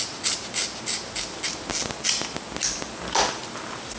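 Hair-cutting shears snipping repeatedly through a ponytail of curly wig hair, about three snips a second, with a louder, sharper snip near the end.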